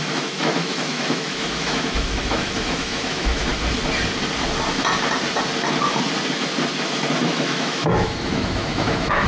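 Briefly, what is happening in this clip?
Steady hiss of water heating in a stovetop kettle, broken by scattered knocks and clinks of kitchen things being picked up and set down.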